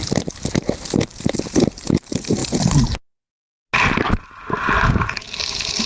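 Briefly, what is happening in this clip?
Water rushing and gurgling around a camera recording underwater, with scattered clicks.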